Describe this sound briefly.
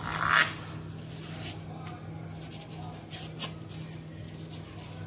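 A kitchen knife scraping and cutting through a chocolate-glazed cake on a plate.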